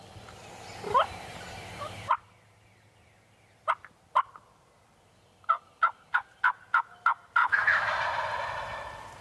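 Wild turkey calling: a run of about seven quick yelps, then a loud rattling gobble about three-quarters of the way in that fades over a second or so.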